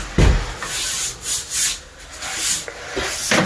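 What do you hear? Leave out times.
Mini paint roller worked over wooden stair balusters: faint, intermittent rubbing strokes, with a few light knocks.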